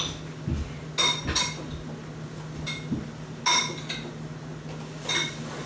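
A few light, sharp clinks of small hard objects, each with a brief ringing tail, the loudest a little past halfway, over a faint steady low hum.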